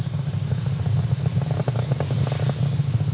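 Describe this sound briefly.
SpaceX Falcon 9 rocket's nine Merlin first-stage engines during ascent, heard from the ground: a steady low rumble with irregular crackling.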